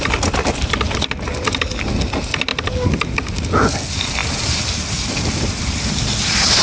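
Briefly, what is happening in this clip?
Mountain-bike tyres crunching over a rough gravel and dirt track, with steady irregular clicks and rattles from the bike's front and rear mudguards shaking on the bumps.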